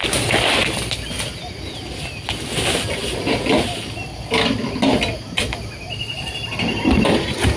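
Footsteps rustling and crackling through grass and dry palm fronds, irregular and uneven, with a few faint bird chirps.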